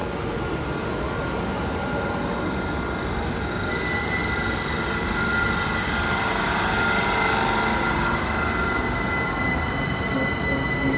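Heathrow Express Class 387 Electrostar electric train moving slowly along the platform: a steady rumble of wheels on rail, with several thin, steady high tones that swell from about three and a half seconds in and ease off near the end.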